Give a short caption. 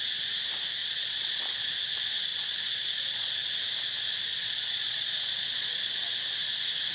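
Steady, high-pitched chorus of insects, unchanging in level.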